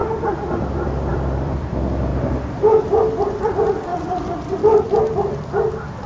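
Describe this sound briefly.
Dogs whining and yipping in short, irregular calls, some bending up and down in pitch.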